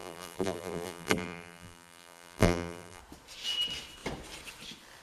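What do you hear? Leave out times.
Trunk lid of a 1940 Packard sedan being shut and latched: a series of metal clunks and thumps.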